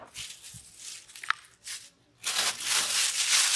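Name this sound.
pouring rice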